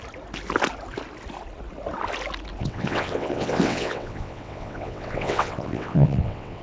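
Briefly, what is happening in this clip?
Irregular footsteps and rustling.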